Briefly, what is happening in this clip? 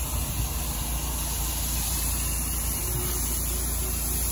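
An 8 GPM pressure washer runs steadily while its wand sprays water in a continuous hiss.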